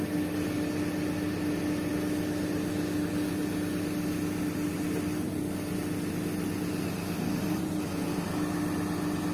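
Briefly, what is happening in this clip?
Diesel engines of heavy construction machinery running steadily, a constant hum held at one pitch.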